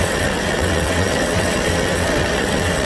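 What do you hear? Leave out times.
Traxxas TRX-4 RC rock crawler driving, its electric motor and geared drivetrain whining steadily. The pitch drifts up and down with the throttle.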